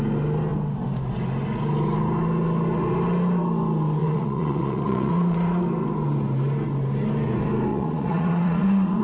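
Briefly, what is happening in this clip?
Electric go-kart motor whining under the rider.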